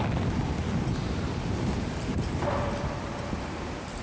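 Footsteps and shuffling on a stone floor as a communicant gets up from the altar rail and walks away and the next one kneels, with a sharper knock about two and a half seconds in.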